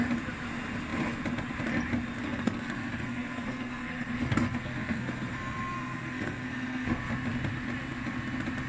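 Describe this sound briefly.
Electric train running along the line, heard from inside the car just behind the driver's cab: steady rolling noise of wheels on rail with a low, even hum.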